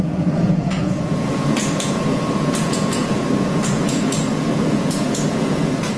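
A steady low workshop drone, with a scattering of sharp metallic clinks and knocks as steel moulding flasks for sand casting are handled. The clinks start about half a second in and come irregularly until near the end.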